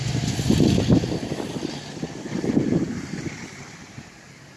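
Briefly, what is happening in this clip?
Landmaster LM650 UTV's 653 cc engine running steadily at idle.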